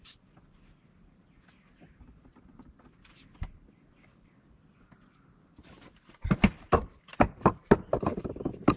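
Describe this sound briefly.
Carpentry work: a run of sharp knocks and taps from wood and tools being handled.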